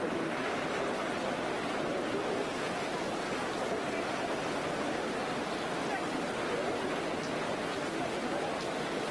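Steady rush of water from storm-drain manholes gushing up onto a flooded pavement in a heavy downpour. The overloaded storm drains are overflowing instead of draining.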